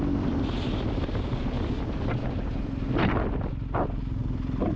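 Wind buffeting the microphone of a camera on a moving motorcycle, with sharp gusts about three and four seconds in. Under it runs the low, steady note of the BMW R 1250 GS's boxer twin at road speed.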